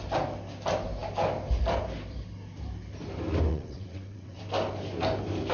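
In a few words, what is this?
knocking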